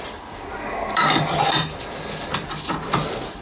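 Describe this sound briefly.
Light metallic clinks and a short rattle as a bearing is set by hand into a steel half-shaft bearing housing.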